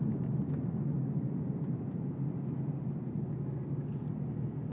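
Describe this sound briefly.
Steady road and engine noise inside a moving car's cabin: a low rumble, with a few brief hisses.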